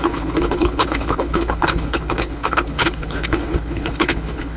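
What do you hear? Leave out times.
Light, irregular clicks, taps and scrapes of a small precision screwdriver turning screws out of the plastic back of a Logitech Z200 speaker, with the plastic housing knocking and rubbing as it is handled.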